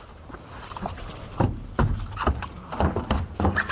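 Scattered light knocks and crunches as a person moves across snow, then a loud crash near the end as they slip and fall.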